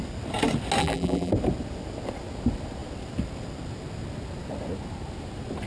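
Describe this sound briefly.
Activity on a small bass boat while a hooked fish is played on a bent rod.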